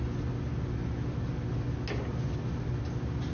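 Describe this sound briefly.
Steady low hum of commercial kitchen machinery.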